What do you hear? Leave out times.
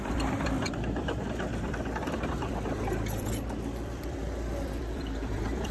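Bulldozer's diesel engine running steadily, with a continuous clatter of small knocks over it.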